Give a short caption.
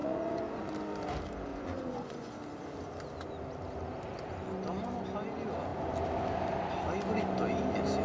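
Lexus LC500h's 3.5-litre V6 hybrid engine running hard through the gears.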